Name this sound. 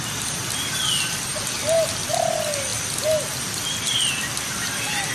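dove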